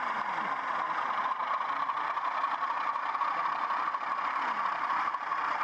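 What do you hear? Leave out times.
Sound-fitted 00 gauge DCC model diesel locomotive playing its recorded diesel engine sound through its small onboard speaker as it runs along the layout, the engine note creeping slightly higher. Faint voices of people chatting sit underneath.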